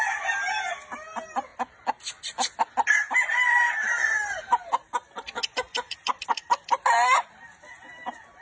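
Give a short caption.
Game roosters crowing again and again, several birds overlapping, with clucking and many short clicking sounds in between.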